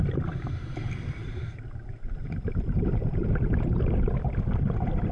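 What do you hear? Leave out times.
Scuba diver breathing underwater through a regulator.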